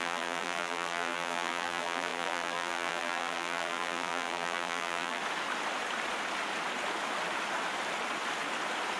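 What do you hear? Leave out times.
Steady rush of white water pouring down the face of a sloping weir, an even, unbroken sound.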